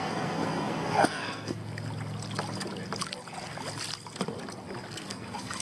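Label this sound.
fish splashing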